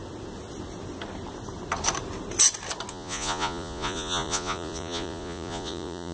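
Light metallic clicks and taps as a thin band saw blade is handled and set between the clamping jaws of a band saw butt welder. The sharpest click comes about two and a half seconds in.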